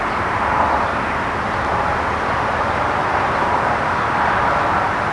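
Steady outdoor background noise, an even hum of distant ambience that swells slightly in the middle.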